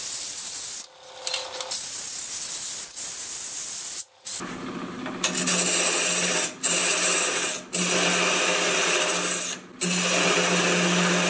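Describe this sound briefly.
Turning chisel cutting into a spinning wooden spindle on a wood lathe: a steady scraping hiss, broken several times by brief gaps where the tool comes off the wood.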